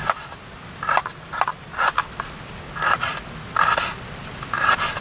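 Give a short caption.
Knife slicing shallots on a thin wooden board.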